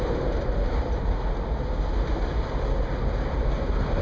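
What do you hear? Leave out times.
Train of black tank cars rolling past, a steady rumble of steel wheels on the rails.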